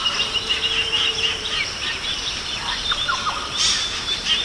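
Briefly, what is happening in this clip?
Background birdsong: many short chirps and calls from several birds scattered throughout, over a steady high hiss.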